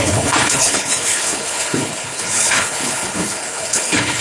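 A metal spatula stirring and scraping chicken, potatoes and onions around a metal wok over a steady frying sizzle, with several sharper scrapes against the pan.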